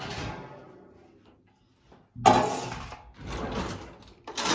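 A kitchen cutlery drawer is pulled open with a sudden loud rattle about two seconds in, followed by more clattering of cutlery in the drawer.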